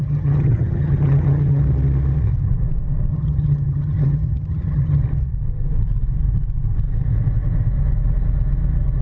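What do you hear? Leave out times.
Jersey speed skiff's inboard engine running steadily at speed under way, heavy and low, with wind and water rushing past the boat.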